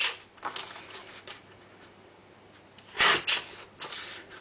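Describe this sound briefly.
Sliding paper trimmer's cutting head drawn along its rail through a sheet of backing paper, with paper shifting on the bed.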